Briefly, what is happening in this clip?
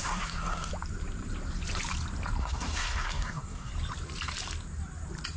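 Footsteps crunching and rustling over dry palm fronds and twigs on a muddy stream bank: scattered sharp crackles and snaps over a steady background of trickling water.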